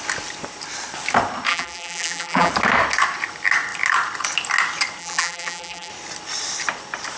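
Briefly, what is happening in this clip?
Irregular clinks and knocks of bowls being handled and bumped on a rubber mat, while a puppy eats dry kibble from its food bowl.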